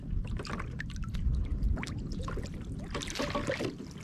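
Choppy sea water lapping and splashing irregularly against the hull of a pedal kayak, over a steady low rumble of wind on the microphone.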